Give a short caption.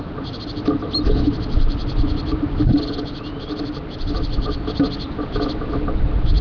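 Irregular knocks and scrapes on a wooden nestbox, loudest in a few clusters, over a steady low hum.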